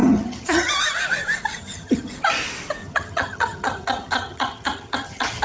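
A person laughing in a run of short, quick bursts, about four a second, through the second half.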